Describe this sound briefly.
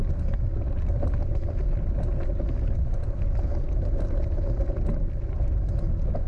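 Mountain bike riding up a gravel track, heard on a bike-mounted camera: a loud, steady rumble of wind and rolling noise on the microphone with scattered clicks and rattles from the rough surface.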